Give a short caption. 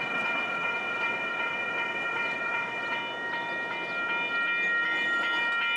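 Union Pacific ethanol tank-car train rolling past. Over the rolling noise a steady, high-pitched chord of several tones grows louder.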